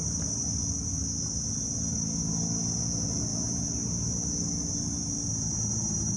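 Steady, shrill drone of forest insects in one unbroken high band. Underneath runs a low hum that fades out about five seconds in.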